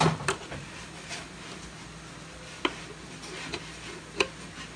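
Small clicks and taps of multimeter test probes being pressed into a UPS's outlet sockets: a few together near the start, then two single sharp clicks later on. A faint steady hum lies underneath.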